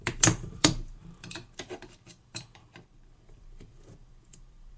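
Small metal clicks and taps as the rusted tone-arm pivot of a Garrard 202A record player is twisted and pried loose from its mount. Two sharper clicks come in the first second, then lighter scattered clicks that thin out.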